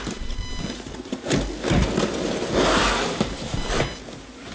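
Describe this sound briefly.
Cardboard shipping case being opened and unpacked by hand.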